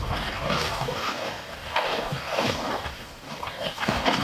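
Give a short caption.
Lake water splashing in irregular bursts from a swimmer's arm strokes and kicks.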